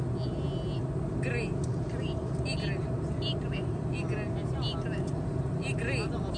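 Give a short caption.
Airliner cabin noise: a steady low drone throughout, with voices heard in short snatches over it.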